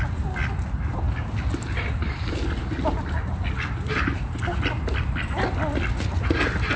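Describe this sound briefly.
Free-range chickens and ducks foraging: scattered duck quacks and hen calls come and go, over many short clicks and a steady low rumble.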